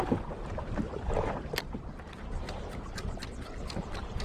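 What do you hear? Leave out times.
Wind buffeting the microphone and water slapping against a small boat's hull on open sea.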